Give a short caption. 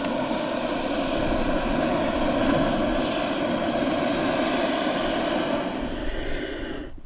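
Handheld butane blowtorch clicks alight and its flame jet hisses steadily against firewood, lighting a wood fire.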